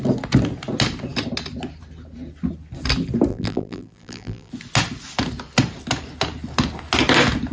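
Addi Egg hand-cranked i-cord knitting machine being turned: its six needles and plastic gearing give off irregular clicks and clacks as the cord forms, with a louder clack about seven seconds in.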